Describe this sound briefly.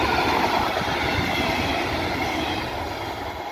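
DB Regio double-deck passenger train passing at speed.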